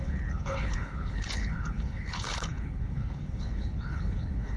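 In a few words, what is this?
crow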